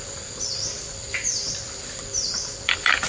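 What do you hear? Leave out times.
Several sharp knocks or taps.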